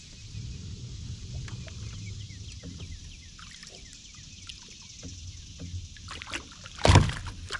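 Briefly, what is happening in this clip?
Small bass splashing at the surface beside a kayak as it is brought in and lifted from the water.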